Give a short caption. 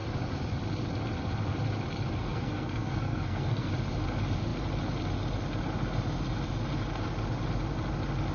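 Steady low rumble of a car's engine and tyres heard from inside the cabin as it drives slowly.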